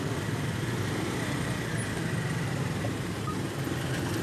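Close-range road traffic: scooter and motorcycle engines and cars running steadily as a queue of vehicles moves off over a railway level crossing once the barrier is up.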